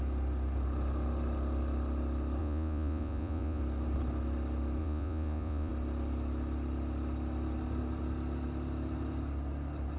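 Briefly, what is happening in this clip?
Kymco Quannon 125 motorcycle's single-cylinder engine running steadily while riding, heard from a helmet-mounted camera with a steady low rush of wind and road noise.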